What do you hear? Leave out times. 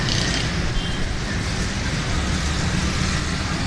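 Road traffic noise, a loud, uneven rumble.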